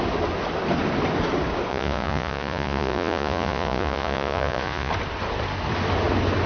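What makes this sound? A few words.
sea waves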